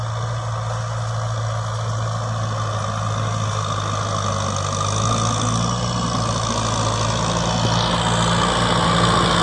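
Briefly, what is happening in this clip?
Kubota M6040 tractor's diesel engine running steadily under load while it pulls a rotary tiller through the soil.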